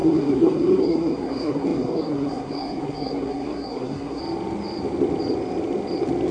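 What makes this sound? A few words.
cricket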